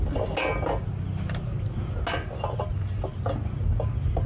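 Bamboo skewers and fish being handled in a metal basin: a series of irregular clicks and knocks, the loudest about half a second in with a brief metallic ring, another just after two seconds.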